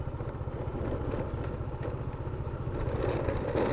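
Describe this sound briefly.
Motorcycle engine running steadily while riding.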